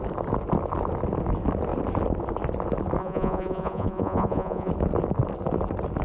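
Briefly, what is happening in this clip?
Dishwasher wash cycle heard from inside the tub: the spray arms throw water over the dishes, rack and camera, a steady dull rush with constant irregular pattering.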